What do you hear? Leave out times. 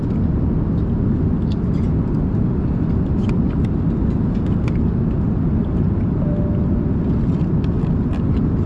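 Steady drone of an airliner cabin in flight, engine and airflow noise, with scattered light clicks and scrapes of a metal spoon against a plastic meal tray.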